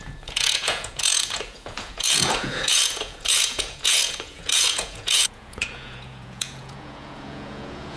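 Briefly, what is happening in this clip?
Hand socket ratchet on a long extension clicking in quick bursts as nuts are undone down inside the cam housing of a 1969 Porsche 911T flat-six engine.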